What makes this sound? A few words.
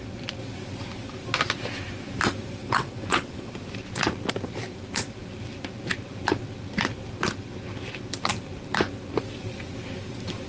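slime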